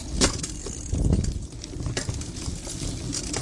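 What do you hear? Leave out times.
A bicycle ridden over a paving-slab footpath: a steady low rumble and hum from the ride.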